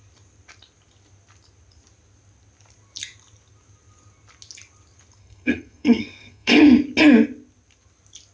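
A woman coughing and clearing her throat in four short bursts, the last two the loudest, after eating momos with spicy chutney.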